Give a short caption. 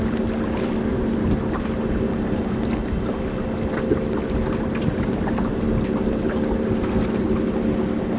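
A boat's motor running at a steady hum, over a constant rush of water and wind.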